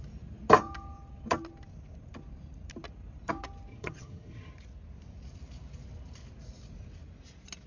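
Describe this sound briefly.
Scattered clinks and knocks of metal utensils and steel vessels during food preparation, the loudest ones ringing briefly. Under them runs a low steady rumble of street background.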